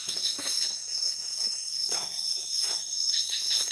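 Night insect chorus of crickets, a steady high-pitched trilling, with scattered rustles and crackles from movement on dry leaf litter.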